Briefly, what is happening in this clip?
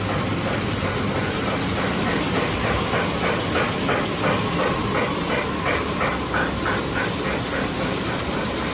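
O gauge model steam locomotive running on the layout, its sound system giving a steady rhythmic chuffing hiss over the hum of the wheels and motor on the three-rail track.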